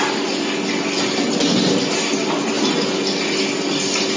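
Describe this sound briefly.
Pieces of etta fish being put into simmering fish-curry masala in an aluminium pot.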